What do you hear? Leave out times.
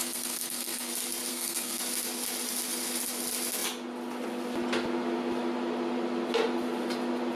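Stick welding: the electric arc crackles and hisses in two long spells, over a steady hum from the welding machine. Between the spells come quick light metallic taps and clicks, a few of them sharper.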